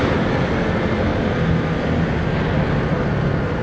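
Bajaj V15 motorcycle's single-cylinder engine running at steady cruising speed through a concrete tunnel, mixed with wind and road noise while a truck is passed alongside; slightly quieter near the end.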